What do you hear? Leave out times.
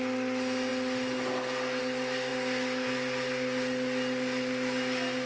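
A Peterson cylinder-head resurfacing machine runs with a steady, strong hum while it machines a warped cast-iron Chrysler 440 big-block head flat.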